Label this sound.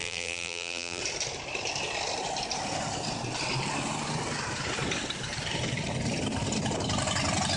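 motorcycles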